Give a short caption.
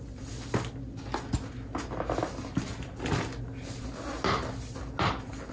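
Sharp knocks of chunky Demonia Camel 202 platform boots set down on a wooden floor while being put on.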